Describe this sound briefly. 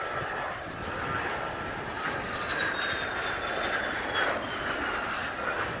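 Mitsubishi F-2 fighter's single General Electric F110 turbofan whining over a jet roar as the aircraft flies low past on a simulated-flameout low approach.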